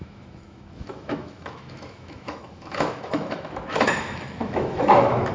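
Metallic clanks and rattles of a barred prison-cell door being handled and opened, getting busier and louder in the second half.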